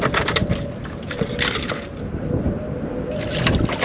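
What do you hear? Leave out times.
Corrugated black plastic drain tile knocking and scraping as it is worked down into a water-filled hole.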